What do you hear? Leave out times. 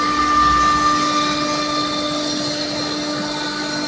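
CNC router spindle running at a constant high speed while cutting a particleboard panel: a steady whine with overtones over a hiss.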